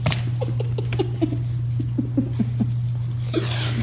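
A child's stifled giggling: a string of short, falling squeaky sounds with a few light clicks, over a steady low hum.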